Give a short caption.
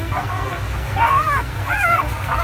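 Newborn Labrador Retriever puppies whimpering.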